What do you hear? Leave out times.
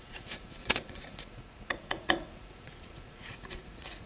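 Scattered small metal clicks and ticks of a screwdriver working the Phillips screws out of the muffler screen cover on a two-stroke string trimmer engine.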